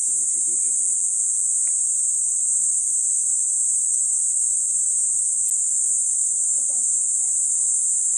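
Insects chorusing in one loud, steady, high-pitched buzz that holds without a break.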